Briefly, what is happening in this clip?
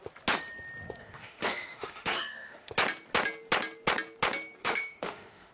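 Rapid pistol fire at steel targets.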